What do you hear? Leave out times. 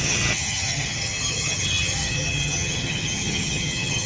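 Steady mechanical background noise: a low hum with a high whine and hiss over it, no single event standing out.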